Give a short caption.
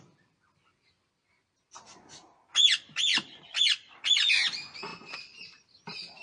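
Rose-ringed parakeets calling.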